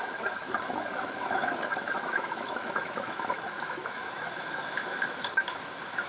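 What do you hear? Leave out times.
Underwater noise during a scuba dive: a steady crackling hiss.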